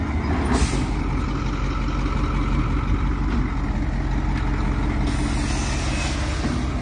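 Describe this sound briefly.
Caterpillar 3208 V8 diesel engine of a 1981 Ford 8000 truck running, growing gradually louder.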